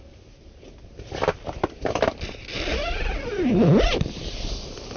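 Handling noise of leaving an ice fishing shack: several knocks and clicks, then a squeak that falls and rises again, with rustling.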